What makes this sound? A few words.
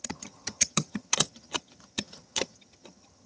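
hobby knife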